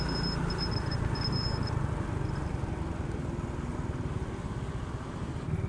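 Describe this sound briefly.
Motorcycle engine running on the move, with wind and road noise on the microphone.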